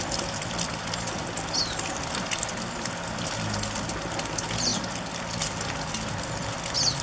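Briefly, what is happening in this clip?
A flock of rufous hummingbirds at a feeder: a steady whir of many wings.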